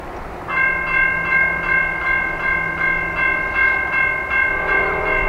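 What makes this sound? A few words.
crossing bell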